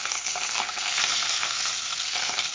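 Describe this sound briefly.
Marinated fish pieces sizzling as they are laid into hot oil in a kadai.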